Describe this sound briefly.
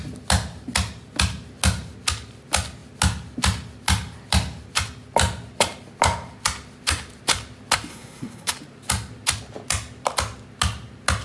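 Wooden pestle pounding raw tamarind pods in a granite stone mortar, crushing them coarsely.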